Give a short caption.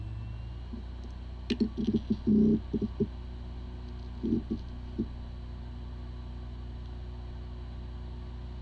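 Hard drive with corrupted disk firmware spinning up with a faint rising whine.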